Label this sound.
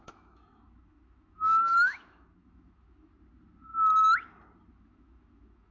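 parrot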